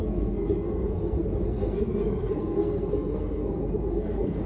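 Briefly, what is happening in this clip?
Paris Métro train running through a tunnel, heard from inside the carriage.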